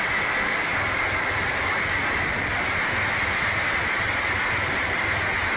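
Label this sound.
static noise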